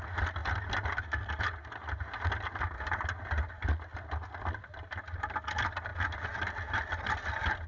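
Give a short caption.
Homemade tracked robot driving forward on concrete: its electric drive motors and tracks run with a rattling, clattering mechanical noise.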